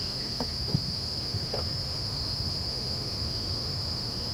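Steady high-pitched chorus of insects in the woods, with a few faint clicks in the first two seconds.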